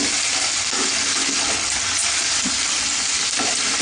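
Chicken pieces and chopped vegetables sizzling in a nonstick pan as they are stirred with a wooden spatula, with a few light knocks of the spatula against the pan.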